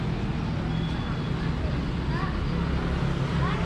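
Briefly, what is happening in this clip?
Street traffic outside a food stall: the steady low hum of motorbike engines running nearby.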